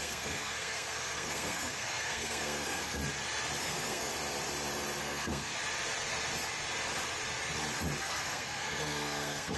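SDS hammer drill with a chisel bit hammering steadily, chiseling carpet tack strip nails out of a concrete floor, with a sharp knock every two to three seconds.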